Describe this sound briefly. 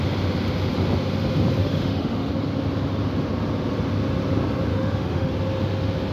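Hydraulic excavator's diesel engine running steadily, heard from inside the operator's cab while the machine works its boom and bucket.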